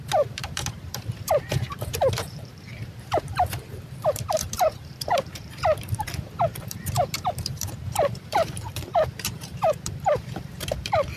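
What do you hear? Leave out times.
Grey francolin giving soft, short falling clucks, many in loose runs, mixed with faint clicks from pecking at dry soil.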